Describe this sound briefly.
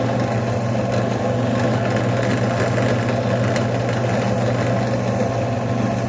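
Benchtop drill press running at about 1630 RPM with a stitched cotton buffing wheel, a steady motor hum throughout. A brighter hiss comes and goes in stretches as a Corian slingshot handle is pressed against the wheel and polished with blue compound.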